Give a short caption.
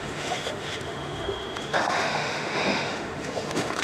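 A boat's engine idling with a low steady hum on the water, with scattered knocks and clicks and a few short high buzzing bursts.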